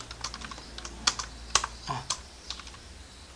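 Typing on a computer keyboard: irregular key clicks, with a couple of louder keystrokes about one and one and a half seconds in, over a faint low steady hum.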